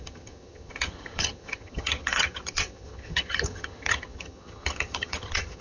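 Vintage LEGO bricks clicking and clattering as they are handled and pressed together onto a wagon base: a light scattering of sharp, irregular clicks.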